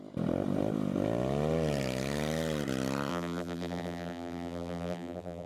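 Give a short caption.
Two pit bikes racing from a rolling start, their small engines revving hard and climbing through the gears as they approach and pass.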